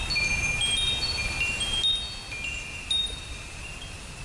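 Wind chimes ringing: high, bell-like notes struck at random and overlapping as they fade, over a low rumble, growing softer about halfway through.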